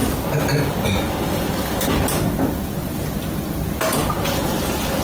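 Refrigerator door water dispenser filling a plastic shaker cup: quiet clicks and knocks of the lever and cup against the dispenser, the sharpest about four seconds in, with faint water running.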